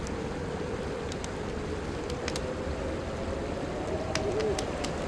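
Two short, low owl hoots near the end, over a steady hiss of woodland ambience with a faint held hum and a few soft clicks.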